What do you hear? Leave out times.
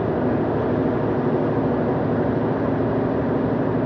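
Steady engine and tyre noise heard inside a car driving at motorway speed, a low, even hum with road noise.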